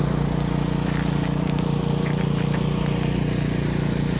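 A steady low engine hum, with faint crunching footsteps on snow now and then.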